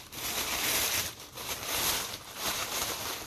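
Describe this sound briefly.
Thin tissue wrapping paper crinkling and rustling as it is pulled open and crumpled by hand, in uneven bursts with short pauses.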